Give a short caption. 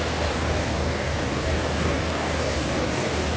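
Steady room noise of an indoor pool hall: an even hiss over a low machine hum.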